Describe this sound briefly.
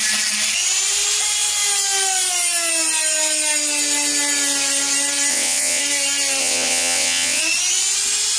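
A high-speed rotary tool with a sanding drum grinding the steel of an old tailor's scissors: a steady high whine with a gritty hiss.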